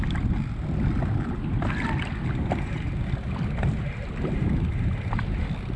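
Wind buffeting the microphone as a steady low rumble, with water lapping against a kayak hull and scattered faint ticks.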